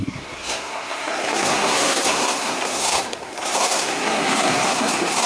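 Footsteps crunching on a beach of smooth round pebbles, several steps at about one a second, over the steady rushing hiss of surf.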